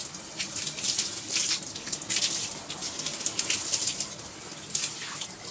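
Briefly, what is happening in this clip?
Water spraying onto a plastic toilet paper holder box to test that it is waterproof.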